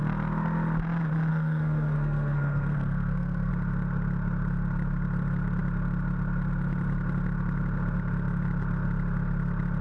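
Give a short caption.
Ducati motorcycle engine running steadily under way, heard from on board the bike.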